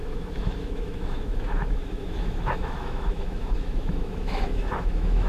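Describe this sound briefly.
Sea-Doo jet ski's engine running steadily, with water slapping against the hull in many short splashes and wind on the microphone.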